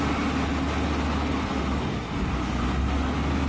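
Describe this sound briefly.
Wheel loader's diesel engine running under load as it drives and pushes rubbish with its bucket, its low rumble swelling and easing in long stretches.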